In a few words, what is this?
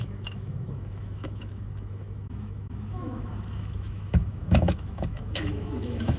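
electric screwdriver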